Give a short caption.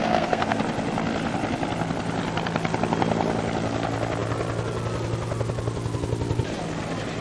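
Firefighting helicopter overhead, its rotor beating in a steady rapid chop over a low engine drone.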